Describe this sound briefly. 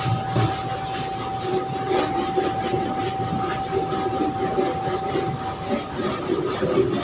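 Whiteboard being wiped clean with a felt duster: faint rubbing strokes against the board.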